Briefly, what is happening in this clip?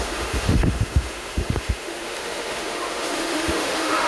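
Lionel 646 steam locomotive pulling a 2046W whistling tender on O gauge tinplate track.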